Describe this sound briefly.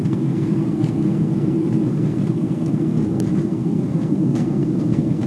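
Steady cabin noise inside a Boeing 777-300ER in flight: a constant low rumble of engines and airflow, with a few faint ticks.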